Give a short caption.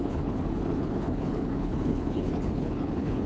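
Cabin noise of an Airbus A340-600, with four Rolls-Royce Trent 500 engines, rolling out along the runway after landing: a steady rumble of engines and wheels.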